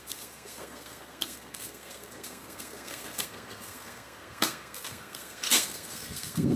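Plastic cling film crinkling and crackling as hands press it down over a tart crust in a metal tart tin, with scattered sharp crackles. A dull, low thump about six and a half seconds in, the loudest sound.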